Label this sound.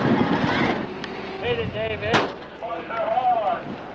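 wind noise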